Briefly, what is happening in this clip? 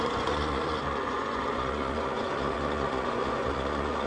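Drill press motor running steadily, a constant mechanical hum.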